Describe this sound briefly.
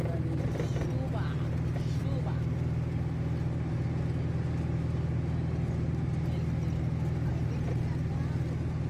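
A small motorhome's engine running at a steady cruise, heard from inside the cab, with a steady hum under even road and rain noise.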